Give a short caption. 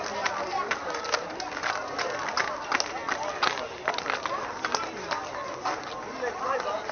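Indistinct talking by a few people.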